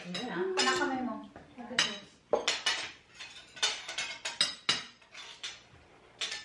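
Cutlery and chopsticks clinking and clicking against plates and bowls at a meal, many short irregular knocks.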